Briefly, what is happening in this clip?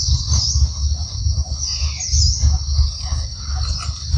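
Forest ambience: a steady high-pitched insect drone runs throughout.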